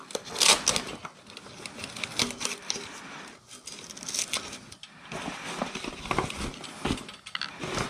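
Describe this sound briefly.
Rustling and crinkling of a fabric cart liner bag being handled and fitted into an aluminium frame, with scattered sharp clicks and knocks.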